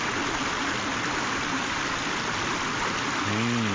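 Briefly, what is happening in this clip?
A mountain stream rushing steadily over rocks, a loud, even sound of flowing water.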